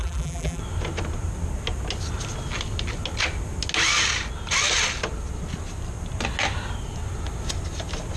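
Scattered small clicks and taps from hands working breakers and wiring in an electrical panel, with a sharper click about three and a half seconds in, followed by two short swishes.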